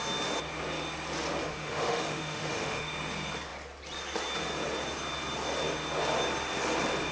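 Dyson cordless stick vacuum running with a steady high whine over a low hum. The sound drops out briefly about three and a half seconds in.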